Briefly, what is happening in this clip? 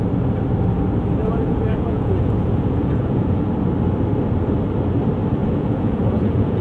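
Steady engine and road noise inside a vehicle's cabin while driving in city traffic.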